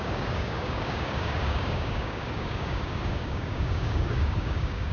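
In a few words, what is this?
ocean waves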